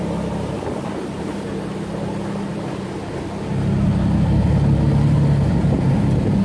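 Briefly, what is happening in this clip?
Engine of an off-road 4x4 droning steadily under way on a wet dirt trail, heard from inside the cab.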